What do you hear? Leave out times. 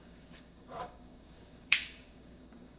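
Cooked noodles drained and rinsed in a stainless-steel mesh colander over a kitchen sink.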